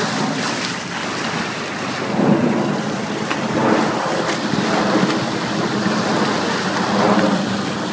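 Water running and splashing into a sea lion pool from a small waterfall, a steady rushing noise, with wind on the microphone.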